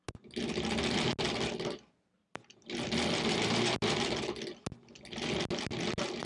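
1938 Kenmore Model 38 sewing machine stitching in two short runs of a second or two each, with sharp clicks between them and a quick string of clicks near the end.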